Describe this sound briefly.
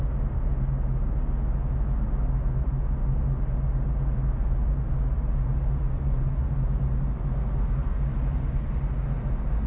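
A car being driven at a steady pace: a constant low engine hum with tyre and road rumble, holding an even level throughout.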